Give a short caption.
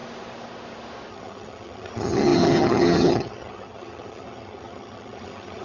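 A man snoring loudly in his sleep.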